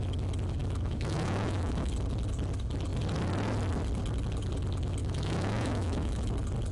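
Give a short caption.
Harley-Davidson FXSB Breakout's 1690 cc Twin Cam V-twin.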